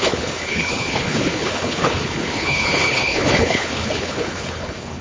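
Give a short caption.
Small bay waves lapping and washing at the shore.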